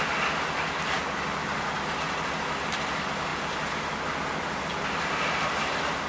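A steady engine rumble under a continuous hiss, the sound of equipment running and water spraying while a building fire is fought with hoses.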